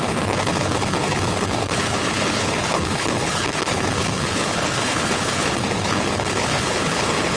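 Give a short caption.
Pulsed radio emissions from mobile-phone base-station antennas made audible through a radio-frequency detector: a steady, dense hiss with no rhythm or breaks.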